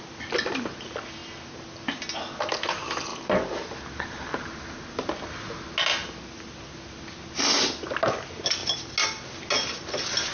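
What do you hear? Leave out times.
Metal chopsticks clinking and knocking against a cooking pot while a cardboard milk carton is handled and drunk from, in scattered separate clicks and knocks.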